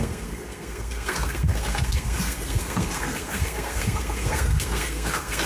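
Wooden spoon stirring a thick, oily tomato and pepper paste in an aluminium pot: wet squelching with irregular scrapes and taps against the pot, getting busier about a second in.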